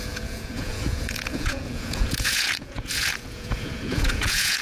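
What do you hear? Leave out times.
Yamaha WaveRunner personal watercraft running at speed over chop.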